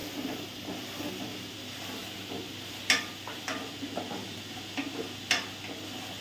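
Wooden spatula stirring and scraping minced meat as it fries in a steel pot, over a steady faint sizzle. The spatula clacks sharply against the pot twice, about halfway and near the end.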